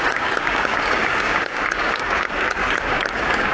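Large crowd of football supporters applauding in a stadium stand, with sharp individual hand claps from fans close by.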